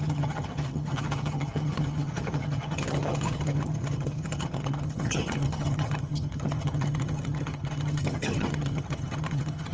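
Wheel brushes scrubbing a soapy alloy car wheel, a wet rough swishing over a steady low hum, with three sharp knocks about three and a half, five and a half and nearly eight and a half seconds in as the brush strikes the rim.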